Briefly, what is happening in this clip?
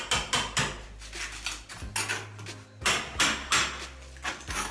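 Hammer blows on a pry tool wedged behind ceramic wall tile, cracking and chipping the tile off the wall.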